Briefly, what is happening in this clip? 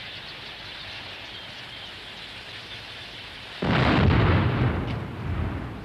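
Dense, steady chatter of a large roost of red-billed quelea in the trees.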